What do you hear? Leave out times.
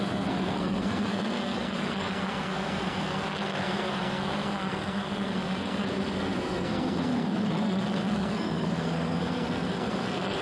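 Hubsan 109 quadcopter's electric motors and propellers buzzing steadily in flight, heard from the onboard camera, the pitch wavering up and down as the throttle changes, louder at a few moments.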